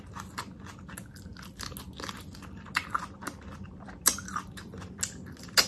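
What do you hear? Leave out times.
Close-miked mouth sounds of eating spicy pork pata adobo by hand: chewing and biting.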